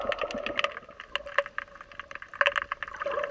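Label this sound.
water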